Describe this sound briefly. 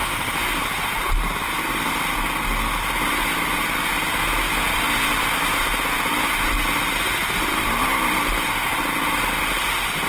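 Kawasaki KX500 two-stroke single-cylinder motocross bike running along a dirt trail, its engine note rising and falling with the throttle, mixed with wind noise and a few sharp knocks.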